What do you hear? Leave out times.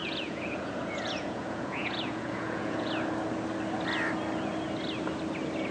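Birds calling in the trees: small birds chirp throughout.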